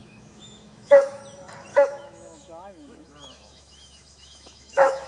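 A dog barking twice, about one and one and a half seconds in, with a few quieter calls after, then more barking near the end.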